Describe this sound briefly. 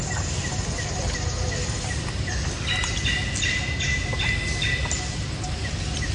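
Outdoor ambience.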